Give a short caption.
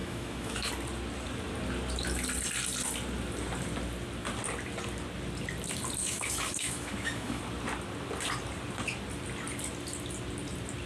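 Brine-soaked shredded bamboo shoots being scooped by hand and packed into a plastic jar for fermenting: quiet wet rustling and dripping of brine, with scattered soft clicks and knocks.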